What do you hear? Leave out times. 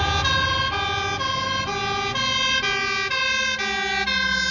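Fire engines passing with two-tone sirens wailing, their two pitches alternating over and over above diesel engine noise. The sirens fade as the trucks drive off.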